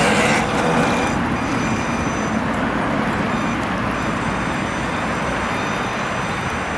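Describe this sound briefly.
Wind buffeting the microphone as a steady low rumbling noise.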